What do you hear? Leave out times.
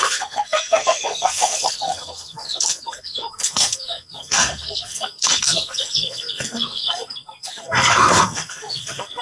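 Chickens clucking on and off.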